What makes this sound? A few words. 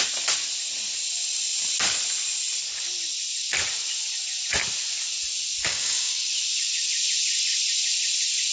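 insects, chopping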